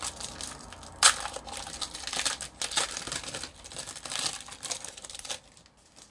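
Trading-card pack wrappers crinkling and tearing while cards are handled, with scattered sharp crackles, the loudest about a second in. The handling dies away about five and a half seconds in and stops near the end.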